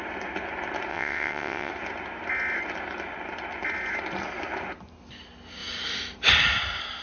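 AM radio hiss carrying three short two-tone data bursts about 1.3 seconds apart: the EAS end-of-message code that closes an emergency alert. The broadcast sound cuts off about four and a half seconds in, and a brief loud thump comes near the end.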